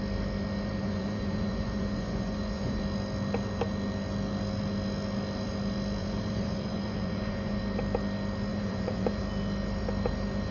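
Steady electrical hum from running equipment: a low drone with a few fainter steady higher tones over a soft whirring noise, and a few faint ticks.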